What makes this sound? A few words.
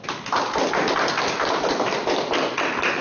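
applause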